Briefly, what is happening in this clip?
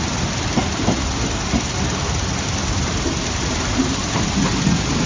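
Passenger train running, heard from inside the carriage.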